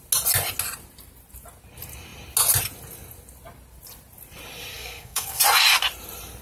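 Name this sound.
spoon and pot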